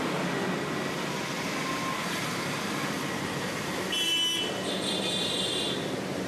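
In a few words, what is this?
traffic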